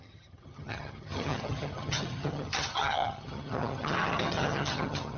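Heavy thumps and bangs of a person tumbling down a flight of stairs, with a short cry about three seconds in and a loud crashing stretch near the end.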